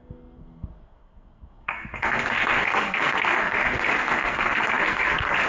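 The last notes of a grand piano die away, then audience applause starts suddenly about two seconds in and carries on steadily.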